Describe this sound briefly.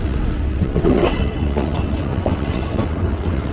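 Train running on the rails with a constant low rumble. A high, steady squeal of the wheels against the rail comes and goes several times, typical of steel wheel flanges rubbing on curves.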